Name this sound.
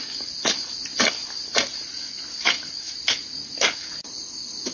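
hoe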